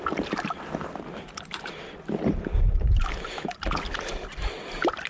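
Shallow river water sloshing and splashing as a hand grips a small cutthroat trout in it, with irregular small splashes and clicks.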